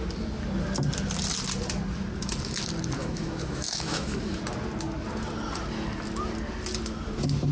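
Woven baskets rustling and creaking as they are handled, in a few short bursts over a low steady background hum.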